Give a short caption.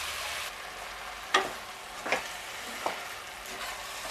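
Food frying in a pot, sizzling steadily.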